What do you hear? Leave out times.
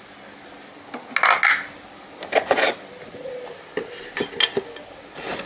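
Coiled rubber power cable and cardboard box being handled: scattered short knocks and rustles.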